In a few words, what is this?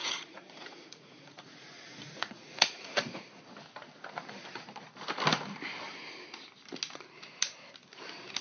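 RC car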